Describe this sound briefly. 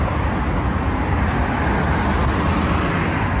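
City road traffic: cars and vans driving past with steady tyre and engine noise.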